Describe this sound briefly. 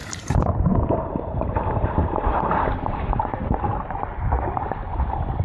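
Lake water splashing and lapping at the surface close to the microphone.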